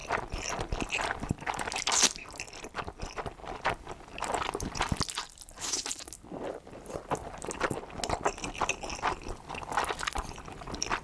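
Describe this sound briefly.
Close-miked ASMR eating sounds: slurping and chewing mouthfuls of thick, sauce-coated Samyang nuclear fire stir-fried instant noodles.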